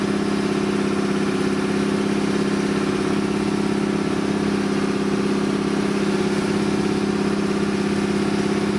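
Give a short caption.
Outrigger boat's engine running steadily at a constant speed, a continuous drone with no change in pitch.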